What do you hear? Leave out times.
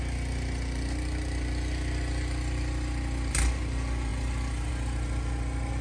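Snowblower engine running steadily, swelling a little now and then.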